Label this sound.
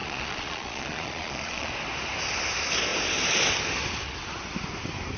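sea waves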